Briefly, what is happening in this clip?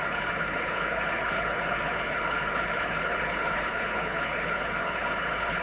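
Galaxy DX 959 CB radio's speaker giving out a steady hiss of band static on channel 28, with no station coming through.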